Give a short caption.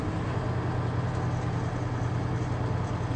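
Semi truck's diesel engine running as the truck crawls along, a steady low drone heard inside the cab.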